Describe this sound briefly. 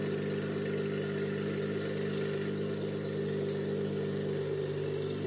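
Toyota 1JZ twin-turbo straight-six engine idling steadily.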